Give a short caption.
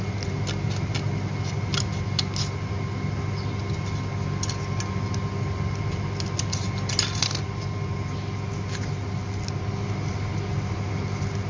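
A steady low motor-like hum runs throughout. Scattered light metallic clicks and clinks come from handling the mould and the rebuilt lead terminal post of a car battery.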